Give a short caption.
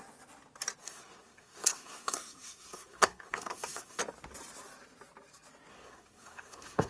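Aluminium top cover of a Schiit Freya preamp being handled and fitted back onto its metal chassis: scattered light metal clicks and knocks over soft rubbing.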